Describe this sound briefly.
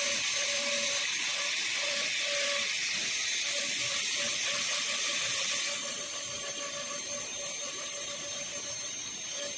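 High-speed dental handpiece with a bur running and cutting down the cusps of a model molar in an occlusal reduction: a steady high whine with hiss.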